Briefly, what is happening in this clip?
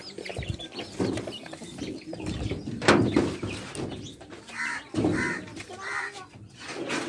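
Country chickens clucking at intervals.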